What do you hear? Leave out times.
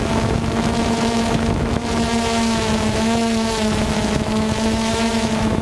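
DJI Phantom 2 quadcopter's motors and propellers buzzing steadily in flight, with wind on the microphone.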